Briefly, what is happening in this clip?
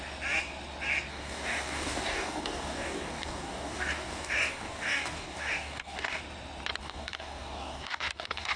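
Mallard ducks quacking.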